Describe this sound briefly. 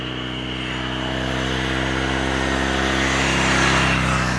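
Kawasaki W800 Cafe's air-cooled 360° vertical twin running under way, heard close up from on the bike.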